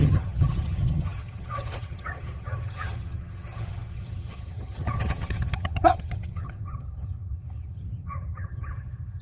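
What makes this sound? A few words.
dog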